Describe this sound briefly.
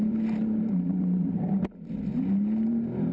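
Jet ski engine running hard on open water, its pitch rising and falling as the throttle changes, over the rush of spray and water against the hull.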